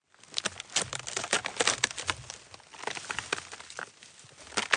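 Dense, irregular crackling and crinkling clicks that start about a third of a second in and keep going, thinning out a little around the fourth second.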